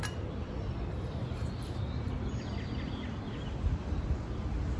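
Outdoor ambience: birds chirping faintly over a steady low rumble, with a single click just after the start.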